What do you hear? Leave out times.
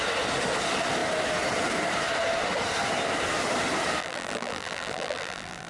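Kintetsu Nara Line electric train running through a level crossing.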